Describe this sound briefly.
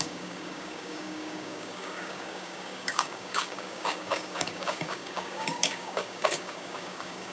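Crunchy tortilla chips being bitten and chewed close to the microphone, in a run of sharp, crackly crunches and clicks.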